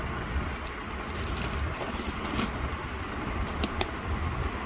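A low steady rumble of background noise, with a few faint ticks and scratches from a toothpick working the peel-off layer of a sand-art sheet.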